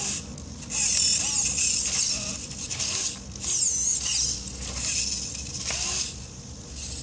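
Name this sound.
servo motor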